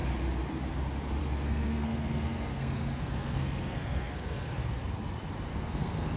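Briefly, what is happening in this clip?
Steady city road traffic: cars driving past, their engines rising and falling in pitch as they go by over a constant tyre and road noise.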